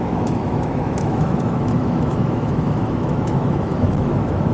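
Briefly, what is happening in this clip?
Steady road and engine noise heard inside a vehicle's cabin while driving at highway speed.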